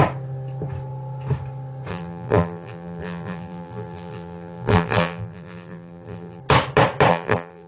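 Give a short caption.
Cleaver chopping raw chicken on a plastic cutting board.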